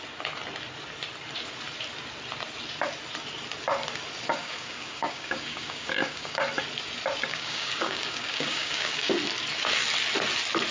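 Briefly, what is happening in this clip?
Onions and minced meat sizzling in hot oil in a metal wok, stirred with a wooden spoon that knocks and scrapes against the pan.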